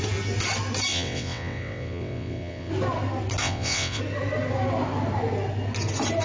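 Cooking spoon scraping and knocking against a nonstick pan while cooked rice is folded into a mashed potato and poppy-seed mixture: short strokes coming in pairs about every three seconds.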